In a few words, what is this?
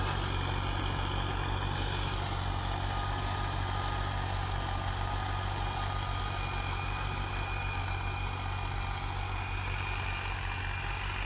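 tractor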